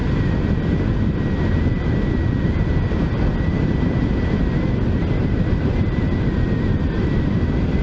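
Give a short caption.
Small motorcycle running at a steady cruising speed, with heavy wind and road noise over the microphone and a faint high whine that wavers slightly in pitch.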